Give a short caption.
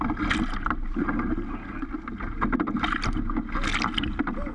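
Water splashing and slapping against a kayak's bow as it cuts through choppy waves, in a constant run of irregular splashes. Wind rumbles on the microphone underneath.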